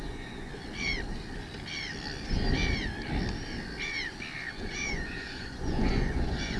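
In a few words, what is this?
gull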